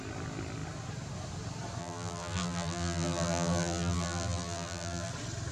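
Low engine rumble of a passing motor vehicle, growing louder to a peak about three and a half seconds in and then fading.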